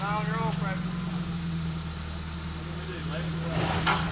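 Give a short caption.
Off-road vehicle engine revved repeatedly, its pitch rising and falling in quick surges.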